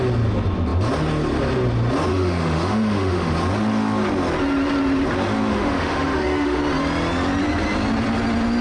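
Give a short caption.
Rally car engine heard from inside the cabin at full stage pace on gravel. The revs climb and drop again and again through gear changes and corners, over a constant rush of tyre and gravel noise.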